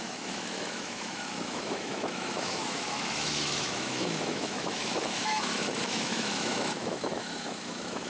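Road traffic heard while riding among motor scooters and cars, their engines running steadily, with a short horn toot about halfway through.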